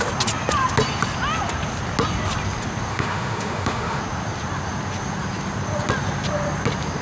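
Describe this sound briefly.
Basketball bouncing on an outdoor asphalt court during dribbling and layups.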